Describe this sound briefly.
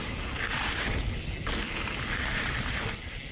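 Electric mountain bike descending a loose, rocky trail.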